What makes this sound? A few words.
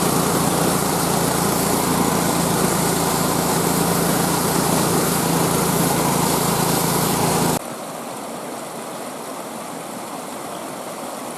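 small engine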